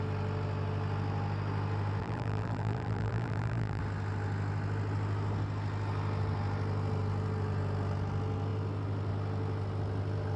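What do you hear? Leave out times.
Tractor engine running at a steady, even speed under load while pulling a tine cultivator through the soil, heard close up from the tractor.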